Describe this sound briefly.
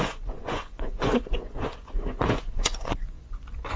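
Close-miked crunching and chewing of ice. First comes dense, continuous crunching of mouthfuls of shaved ice.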